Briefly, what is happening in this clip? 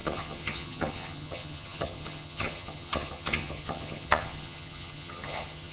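Chicken pieces sizzling in oil in a nonstick frying pan, stirred with a spatula that clicks and scrapes against the pan.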